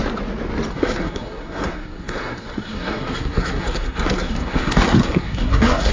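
Downhill mountain bike rolling fast over a muddy, rocky trail, heard from a camera mounted on the bike: a rattle of knocks and clatter from the tyres, suspension and chain, with wind noise. The knocks get harder and closer together over rocks in the last two seconds, among them a rim strike that leaves the tubeless tyre flat.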